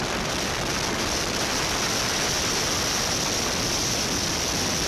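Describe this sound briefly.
Honda CRF250 Rally's single-cylinder four-stroke engine running steadily as the bike is ridden, heard through a phone mounted on the bike and buried under loud wind noise on its microphone.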